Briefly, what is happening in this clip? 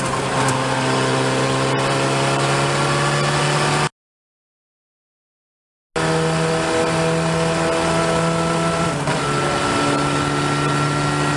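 Open-wheel race car's engine heard onboard at racing speed, with rushing wind.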